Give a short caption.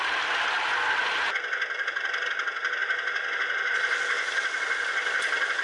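Sound of a model British Rail Class 37 diesel locomotive running steadily, with a high whistle held over the engine noise.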